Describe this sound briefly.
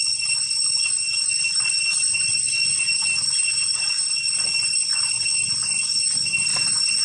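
Steady high-pitched insect drone over a low background hum, with a few brief faint rustles.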